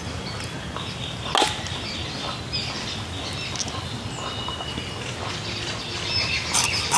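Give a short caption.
Fish being scaled and cut on a bonti, a curved blade fixed upright in a wooden block.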